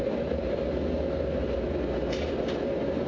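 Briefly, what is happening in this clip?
Benchtop power hammer running, its electric motor and belt drive making a steady sound.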